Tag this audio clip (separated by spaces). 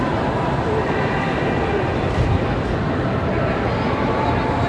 Central Trains ambience Train Public City York Main